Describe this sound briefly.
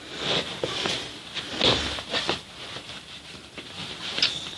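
Someone moving about close by: soft rustling with a few sharp knocks.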